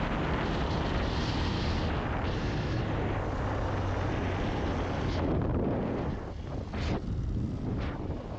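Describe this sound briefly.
Motorcycle engine running at speed under heavy wind rush on the microphone.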